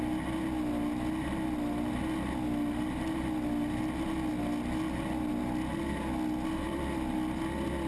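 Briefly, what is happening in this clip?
Mercury OptiMax 300XS V6 two-stroke direct-injection outboard running flat out, driving a sport catamaran at high speed.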